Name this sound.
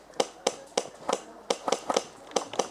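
airsoft gun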